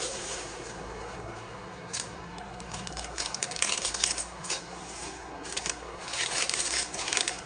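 Masking tape being peeled off a freshly painted plastic car door panel, a series of short ripping and crinkling sounds as the tape and masking plastic are pulled away.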